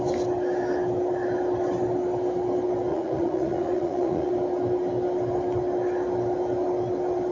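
A steady, unchanging mechanical drone: one constant pitched hum over a low rumble.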